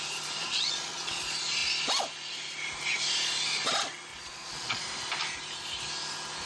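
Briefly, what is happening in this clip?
Pneumatic air ratchet running on the nuts of a car's front strut top mount, with a steady high whine. It stops and restarts several times, with short clicks at each stop and start.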